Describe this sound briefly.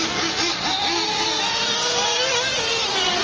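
Small nitro glow engines of 1/8-scale radio-controlled off-road cars racing, their high-pitched whine rising and falling over and over as the throttle is opened and closed.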